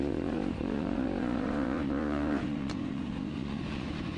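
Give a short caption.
Enduro dirt bike engine running hard, its pitch rising and falling constantly as it is revved up and down, with scattered knocks and clatter.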